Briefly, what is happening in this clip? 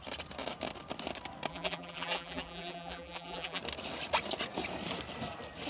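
Turnip leaves rustling and crackling, with soil scraped by hand as turnips are pulled up.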